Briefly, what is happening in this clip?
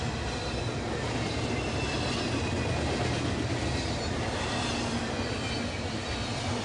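Intermodal freight cars with double-stack containers and trailers rolling past.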